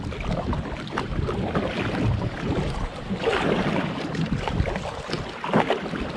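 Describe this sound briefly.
Rain falling on a pond and on a plastic kayak, a dense patter of small drops.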